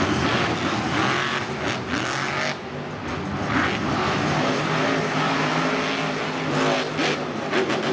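Monster truck's supercharged V8 engine revving hard, the pitch rising and falling in repeated surges as the truck drives across the dirt and launches off a ramp near the end.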